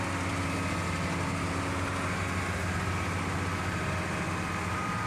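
Wheel loader's diesel engine running steadily, heard from inside the cab, with a faint steady high whine above the engine's note.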